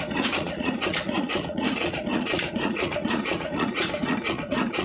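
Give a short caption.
Old heavy Ruston Hornsby–type 'black' diesel engine running steadily, a fast, even mechanical clatter.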